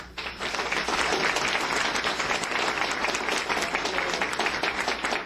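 Last notes of a long-necked lute fading out, then audience applause breaks out about half a second in and goes on steadily.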